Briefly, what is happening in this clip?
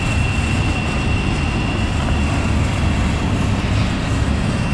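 Wind buffeting the microphone in a steady low rumble, with a thin steady high whine throughout.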